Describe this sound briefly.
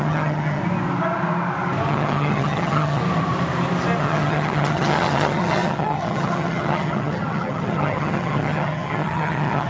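Several banger racing cars' engines running hard together on the track, with tyres skidding and a few sharp bangs as cars hit one another.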